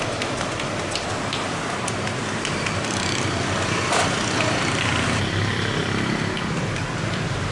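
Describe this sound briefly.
Street ambience: a steady hiss and hum of road traffic.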